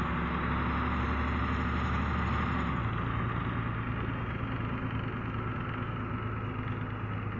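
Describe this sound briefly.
Mercedes-Benz O405 city bus's diesel engine running as the bus drives along, heard from inside the passenger cabin; a steady low drone whose pitch shifts a few times.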